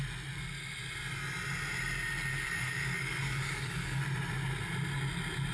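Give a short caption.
Two-stroke paramotor engine and propeller running steadily in flight: a constant low drone.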